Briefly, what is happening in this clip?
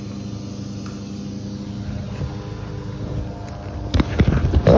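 Steady hum of running carpet-cleaning equipment.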